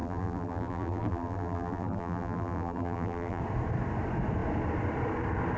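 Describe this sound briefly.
Aircraft engines running and growing steadily louder as the aircraft approach.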